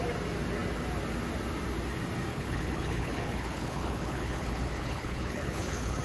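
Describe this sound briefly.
2003 ANCA PGX CNC tool grinder running under power, coolant spraying inside its closed enclosure: a steady hiss of spray over a machine hum with a few faint steady tones.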